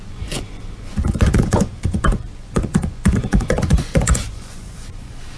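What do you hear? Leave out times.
Typing on a laptop keyboard.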